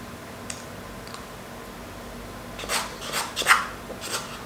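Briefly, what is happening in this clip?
Plastic spoon scraping around the inside of a small paper cup of rice.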